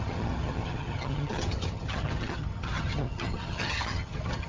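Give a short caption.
Scrap being handled and tossed.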